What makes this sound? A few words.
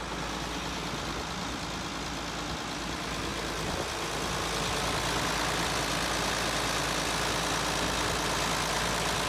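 harvester engine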